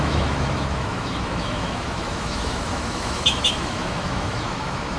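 Road traffic noise: a steady hum of vehicles, with two short high beeps about three and a half seconds in.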